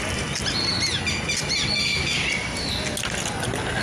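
Birds chirping in short calls over a steady background hiss, with a few small clicks.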